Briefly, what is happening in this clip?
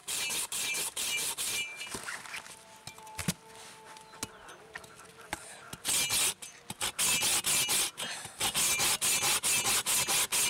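Hand saw cutting through a wooden branch in fast back-and-forth strokes, in two loud spells with a pause between.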